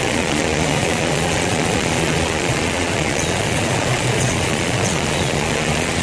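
Steady rushing noise with a faint low hum that comes and goes.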